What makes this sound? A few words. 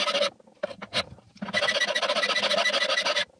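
metal file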